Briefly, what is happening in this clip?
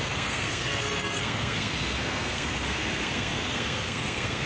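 Steady traffic noise from a congested road: buses, vans and cars crawling and idling, with a constant low engine rumble underneath.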